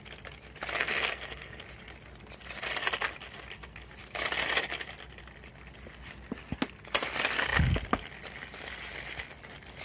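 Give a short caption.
A Jacob's ladder (click-clack toy) of small cardboard candy boxes joined by ribbons, filled with candies, flipped over and over.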